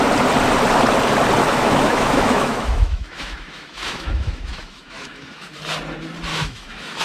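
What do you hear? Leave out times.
Footsteps crunching on a rocky, leaf-covered trail.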